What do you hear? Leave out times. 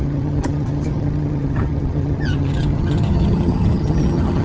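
Tractor-trailer truck's engine running steadily, heard inside the cab as a low drone.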